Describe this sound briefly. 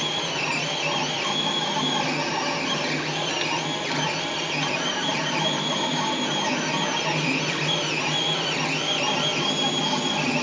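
FDM 3D printer printing, its stepper motors whining in tones that keep rising and falling in pitch as the print head moves, over a steady low hum.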